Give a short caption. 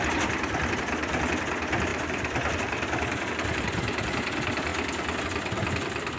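Escorts Powertrac 434 tractor's three-cylinder diesel engine running steadily.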